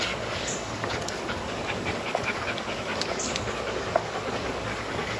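A dog panting in quick, steady breaths.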